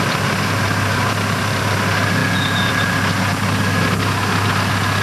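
Snowcat engine running at a steady drone while the tracked machine drives through deep snow, heard from inside the cab.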